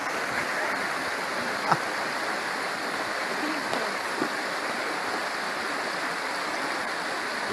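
Steady rush of a fast, shallow river running over rocks, with one sharp click about one and a half seconds in.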